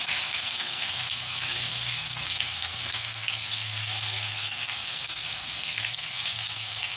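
Spice-coated fish pieces shallow-frying in hot oil: a steady crackling sizzle with many small pops, and one sharper tick a little before three seconds in.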